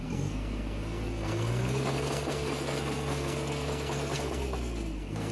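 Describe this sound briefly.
Farmtrac Atom 26 mini tractor's diesel engine running under load while its rear rotary tiller churns through thick green growth and soil. The tiller's blades clatter steadily, and the engine's pitch sags and climbs back several times.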